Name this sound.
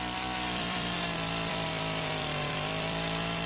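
chainsaw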